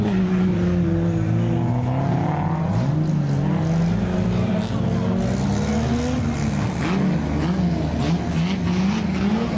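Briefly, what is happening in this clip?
Banger racing car engines running on the oval, loud and continuous. Their pitch rises and falls again and again as the cars rev and pass.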